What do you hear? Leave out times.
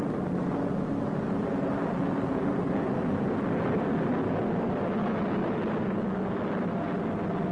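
Aircraft engines droning steadily.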